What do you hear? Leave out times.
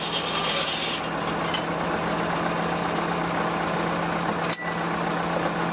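Old circular sawmill running idle: its engine and spinning blade keep up a steady hum.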